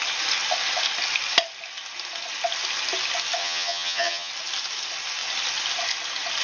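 Chopped onion sizzling in olive oil in a frying pan, a steady hiss, with light ticks and scrapes from a silicone spatula scraping garlic-ginger paste out of a metal cup. One sharp knock comes about a second in.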